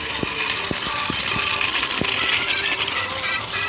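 Motorised TrackMaster toy train running on plastic track: a steady whirr from its small motor, with about five sharp clicks in the first half.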